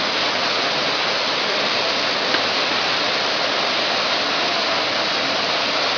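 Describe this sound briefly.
Waterfall in full flow pouring into a pool.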